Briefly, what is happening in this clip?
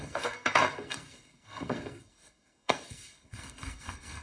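A long thin rolling pin rolls yeast dough out on a floured wooden tabletop: repeated uneven strokes of the pin rubbing and knocking on the board as the dough sheet is stretched.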